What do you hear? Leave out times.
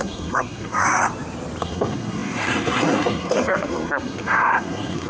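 Egyptian geese calling close by.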